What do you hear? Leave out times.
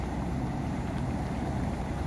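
Steady rush of a flood-swollen river running high after heavy rain, with whitewater breaking across the channel; an even, unbroken roar heavy in the lows.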